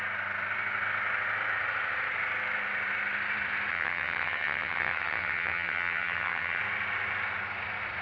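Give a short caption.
Honda CBR600 inline-four motorcycle engine, fitted in a go-kart, idling steadily.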